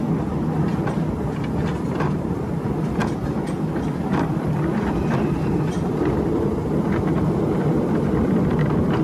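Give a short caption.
Ride-on miniature railway train running along its track, heard from an open carriage.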